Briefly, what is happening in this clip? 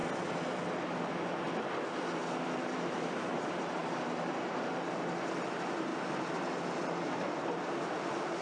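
Liebherr R960 demolition excavator's 250 kW diesel engine running steadily under hydraulic load as its demolition attachment breaks and moves concrete rubble.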